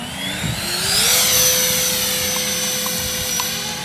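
Electric motor of a styrofoam RC jet model spooling up: a whine that rises in pitch for about a second, then levels off and holds steady at high throttle.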